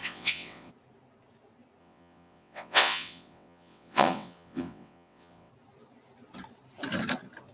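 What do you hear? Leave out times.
Irregular workshop handling sounds: short knocks, scrapes and rustles of a plastic jug and small tools being picked up, used and set down, in about half a dozen separate bursts with pauses between.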